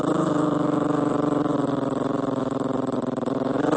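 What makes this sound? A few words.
dog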